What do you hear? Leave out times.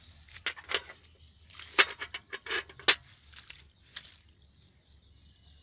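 A snakehead fish and a nylon mesh net being handled by hand.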